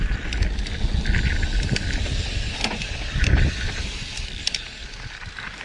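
Electric mountain bike riding over a rough dirt trail: wind buffets the helmet camera's microphone while the tyres rumble and the chain and frame rattle with many sharp clicks. There is a louder run of jolts a little past the middle, and the ride gets smoother near the end.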